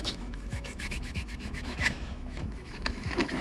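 Flexible fillet knife slicing into a blackfin tuna, its blade scraping along the bones in a run of short, scratchy strokes.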